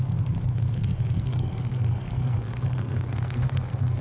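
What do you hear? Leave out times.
N-scale model freight train running on the layout: the wagons' small metal wheels clatter in fine, rapid ticks over the track, over a steady low hum from the locomotive's motor and gearing.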